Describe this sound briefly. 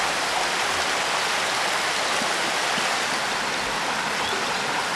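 A forest stream running steadily.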